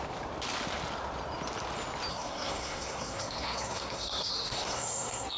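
A small songbird singing quick runs of high notes and trills from about two seconds in, over footsteps and rustling on leaf litter along a woodland path.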